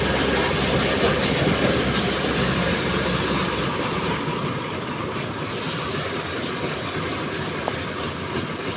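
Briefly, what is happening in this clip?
Kartar combine harvester running.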